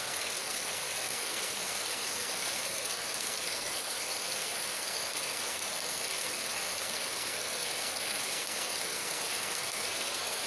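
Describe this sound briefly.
Steady rain falling on trees and grass: an even hiss dotted with fine drop ticks, unchanging throughout.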